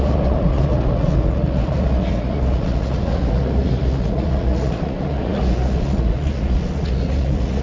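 Steady low rumble of an underground metro station.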